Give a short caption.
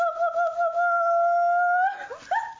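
A woman's voice imitating an animal call: a rising hoot.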